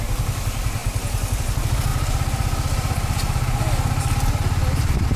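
Motorcycle engine running steadily at low speed, a fast even low pulsing.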